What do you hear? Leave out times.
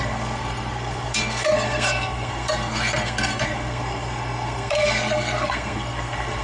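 A metal slotted spoon clinks and scrapes against an enameled pot and a metal sheet pan as fried shoestring potatoes are scooped out of the oil. There are about a dozen sharp clinks with brief ringing.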